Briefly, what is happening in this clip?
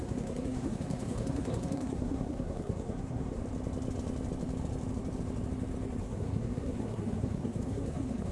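An engine running steadily at one constant speed, a fast even chatter over a steady hum that does not change.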